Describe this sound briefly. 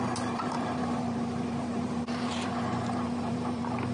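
Torch flame hissing steadily as copper refrigerant lines are heated off a refrigerator compressor, over a constant low hum. Scattered sharp metallic clicks and taps from tools and tubing.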